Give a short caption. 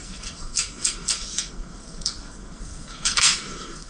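Caving hardware clicking and clinking as carabiners are handled at a harness.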